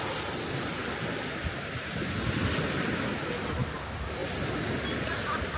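Sea surf washing onto the beach as a steady rushing wash that swells a little about two to three seconds in, with wind buffeting the microphone.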